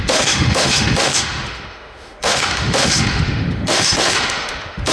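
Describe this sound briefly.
Semi-automatic AR-15 rifle with a 20-inch barrel firing .223 Remington: about a dozen shots in irregular strings, each with a fading echo.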